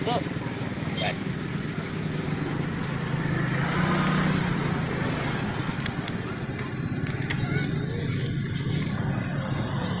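A motorcycle engine running steadily close by, a low even hum that rises a little in pitch and loudness about three and a half to four and a half seconds in, then settles.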